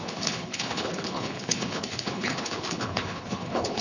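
A loose horse's hoofbeats on the arena footing as it moves fast around an indoor riding hall, a quick, irregular run of knocks.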